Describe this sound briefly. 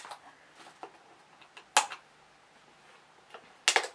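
Wire cutters snipping metal twist ties inside a cardboard box.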